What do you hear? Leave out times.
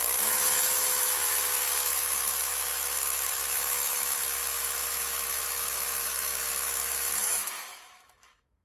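Cordless rotary hammer drilling into a stuccoed masonry wall with a long masonry bit.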